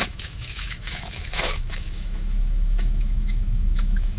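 Wrapping on a pack of game cards torn and crinkled in a few short rustles, the first at the very start and another about one and a half seconds in. A steady low hum lies underneath and grows from about two and a half seconds in.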